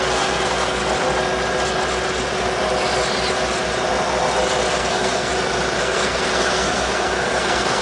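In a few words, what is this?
diesel engine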